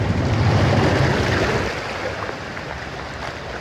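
Floodwater surging in waves across a flooded street, a rushing wash of water that swells about a second in and then eases off.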